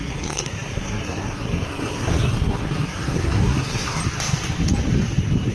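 Street traffic, with cars and motorcycles passing, under a low, uneven rumble.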